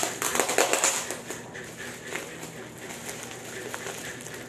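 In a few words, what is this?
plastic packaging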